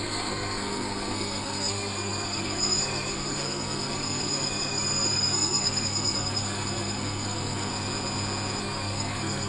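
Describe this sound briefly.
Front-loading washing machine running a wash with water in the drum: a steady motor hum.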